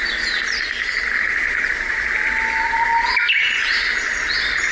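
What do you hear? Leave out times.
A steady, high chorus of calling insects with a couple of short rising whistles.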